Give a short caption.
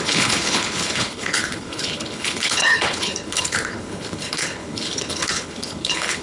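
Cashews being broken up by hand and dropped into a mixing bowl of oats and nuts: scattered small cracks and clicks of nut pieces.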